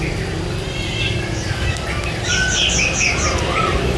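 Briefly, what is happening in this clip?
Songbirds singing and calling.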